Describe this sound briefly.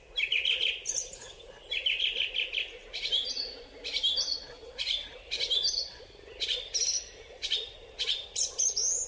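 Wild birds singing, with a stream of short, repeated chirping phrases.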